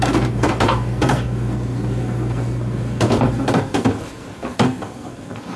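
Wooden cabinet of a 1971 Zenith console colour TV being tipped over onto its top: a scattered series of knocks and bumps of wood, with a short rattle at the start and a cluster of knocks a little after three and a half seconds in.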